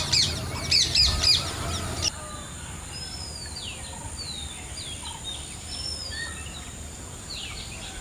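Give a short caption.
Wild birds chirping and calling, mostly short falling whistled notes one after another.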